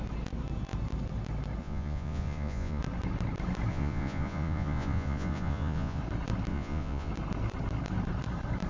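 Boat outboard motor running steadily under way, a continuous low engine hum.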